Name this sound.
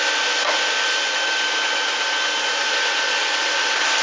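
fan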